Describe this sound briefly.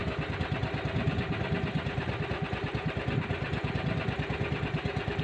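Outrigger fishing boat's engine running steadily at an even, unchanging speed, with a few short clicks over it.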